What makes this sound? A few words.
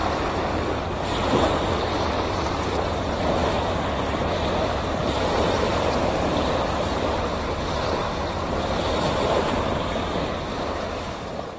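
waves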